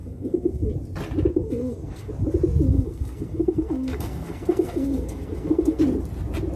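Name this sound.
pigeon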